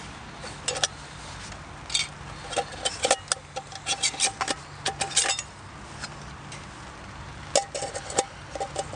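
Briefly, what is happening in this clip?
Metal camping cookware from a Fire Maple cook set clinking and clattering as the nested pots, fry pan and utensils are handled, in irregular clusters of short ringing clinks over a steady low hum.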